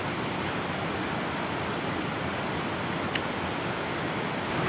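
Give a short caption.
Mountain river running over rocks and small falls: a steady, even rush of water.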